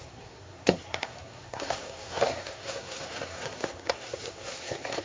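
Leather pouches being handled and pushed into a larger zip pouch: soft rustling with scattered light clicks and taps of metal hardware, one sharper click about half a second in.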